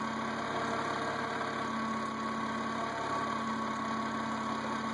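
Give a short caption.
International Cub tractor's four-cylinder engine running steadily at a constant speed as it pulls a cultivator through the rows.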